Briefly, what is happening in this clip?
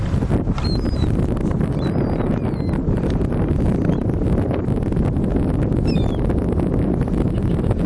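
Wind buffeting the microphone, a heavy rumble throughout.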